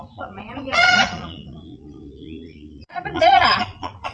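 Chickens calling in the yard: a short sharp squawk about a second in, then a longer run of wavering calls near the end.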